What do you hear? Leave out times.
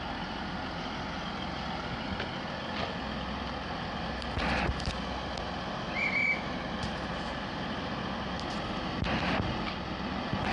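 Class 185 diesel multiple units running.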